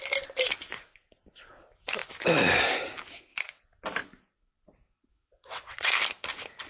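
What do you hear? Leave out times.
Plastic packing crinkling and rustling in a cardboard box as hands rummage through it, in short irregular bursts.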